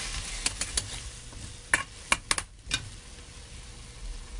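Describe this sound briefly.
Beef and Chinese broccoli sizzling as they are stir-fried in a steel wok. A spatula scrapes and clacks against the metal in irregular strokes.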